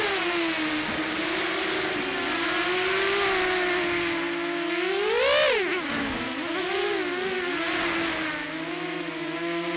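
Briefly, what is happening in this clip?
Motor and propeller of a small radio-controlled model aircraft, heard from a camera on board.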